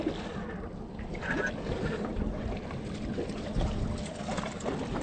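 Wind buffeting the microphone as a steady low rumble, with a few faint short knocks.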